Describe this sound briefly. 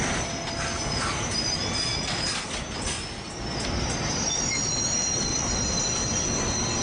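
Amtrak passenger train rolling slowly past the platform, its steel wheels squealing with a steady high-pitched note over the rumble of the cars.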